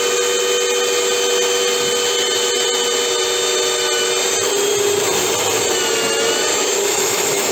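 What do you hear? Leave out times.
Bench drill press with a step drill bit cutting through 5 mm steel plate.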